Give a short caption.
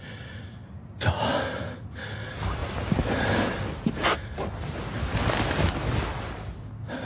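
Gasps and heavy breathing of a badly injured man.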